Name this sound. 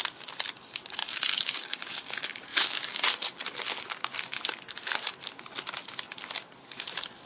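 card pack wrapper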